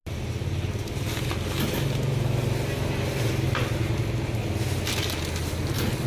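A steady low mechanical hum, with a few sharp clicks of packaged goods being handled on a metal checkout counter.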